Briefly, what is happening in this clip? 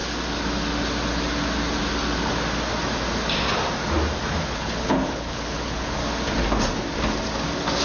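Commercial dishwashing machine running with a steady loud rush and hiss of spraying water.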